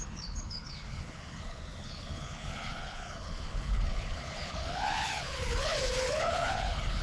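Brushless motors of a 3-inch FPV quadcopter (BrotherHobby 1504.5 3950kv on 4S) whining in flight, the pitch rising and falling with the throttle. It gets louder about four and a half seconds in, with quick wobbles in pitch as the quad manoeuvres.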